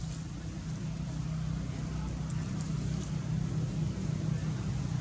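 Steady low hum of an engine running, constant in pitch and level, with a few faint crisp ticks on top.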